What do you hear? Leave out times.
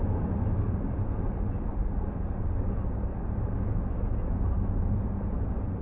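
Steady low engine and road rumble inside the cabin of a moving vehicle.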